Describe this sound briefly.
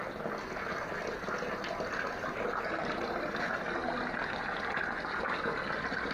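A thin stream of thermal spring water pouring steadily from a metal spout and splashing into a stone basin.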